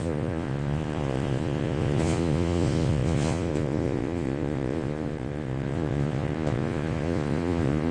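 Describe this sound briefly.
Gas-fired bread oven's burner and blower running with a steady rumbling hum.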